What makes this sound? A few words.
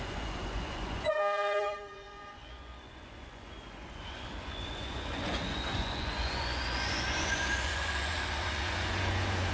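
rail vehicle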